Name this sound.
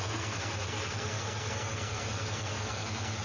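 machine hum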